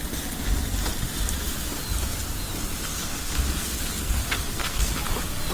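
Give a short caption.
Whole fish sizzling steadily on a wire grill over a wood charcoal fire as basting sauce is brushed onto them, with scattered sharp crackles from the fire.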